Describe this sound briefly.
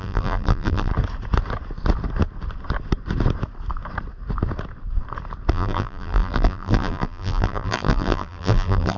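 Footsteps of a person walking on a trail.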